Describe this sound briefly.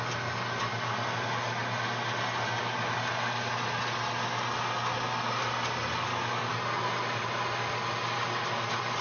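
A motor or engine running steadily at a constant pitch, with a few light clicks and knocks over it.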